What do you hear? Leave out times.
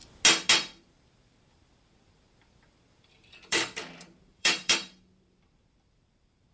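Sharp metallic snaps of a center punch striking an aluminium bar to mark hole centres.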